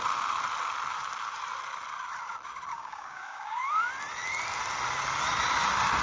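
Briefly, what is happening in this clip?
Electric RC car driving fast on asphalt: the motor and drivetrain whine rises in pitch as it speeds up, over a steady rush of tyre noise.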